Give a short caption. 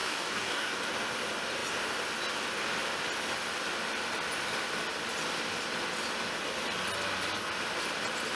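Small Caterpillar crawler dozer's diesel engine running steadily and loudly close by as the machine pushes and spreads crushed stone with its blade.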